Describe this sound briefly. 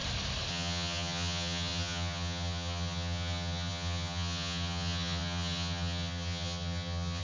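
Garden hose spray watering potted plants: a steady hissing spray, over a constant low rumble.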